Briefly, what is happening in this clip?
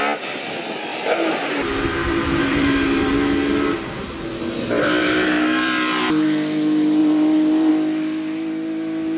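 Race-prepared Ford Escort Mk2 hillclimb car driven flat out, its engine climbing in pitch as it accelerates. The sound jumps abruptly where separate passes are cut together.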